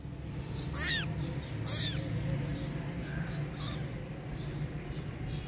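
Kitten meowing: a loud, high-pitched meow right at the start, two more about a half and one and a half seconds in, then fainter meows spaced through the rest.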